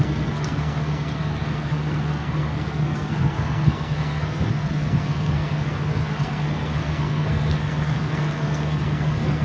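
Steady rain hiss over a constant low hum, with a few faint drip ticks.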